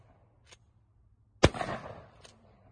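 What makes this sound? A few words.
shotgun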